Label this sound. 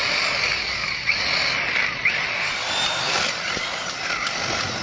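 power tool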